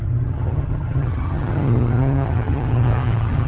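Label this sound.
car engine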